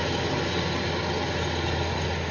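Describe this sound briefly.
Kubota DC-105X combine harvester running steadily under load while cutting and threshing rice.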